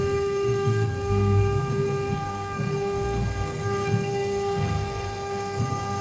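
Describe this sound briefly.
CNC router's 2.2 kW water-cooled spindle running at its full 400 Hz setting, a steady high whine, while its 3 mm bit cuts 3 mm aluminium composite panel. Underneath, the lower whir of the axis drives rises and falls in pitch as the head moves.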